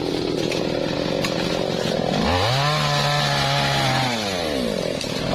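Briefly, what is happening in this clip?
Two-stroke chainsaw cutting through a dead, dry teak log: the engine runs at full throttle under load in long stretches and drops back toward idle several times in between as the throttle is released.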